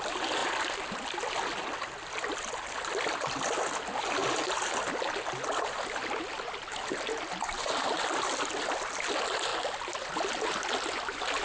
when i arrived in Sinazongwe in June, water levels of the lake were still very high... also the soundscapes at the lake were very different from what i had experienced in August 2016...
Southern Province, Zambia